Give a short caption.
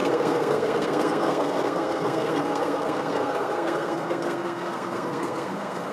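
Motorised cricket-bat pressing machine running steadily, its steel roller pressing a willow cleft under heavy pressure to compress the face of the bat blade.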